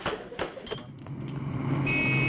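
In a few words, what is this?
fight, car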